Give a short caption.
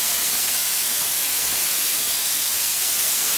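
Steady loud hiss of analog static from an FPV video receiver's audio channel.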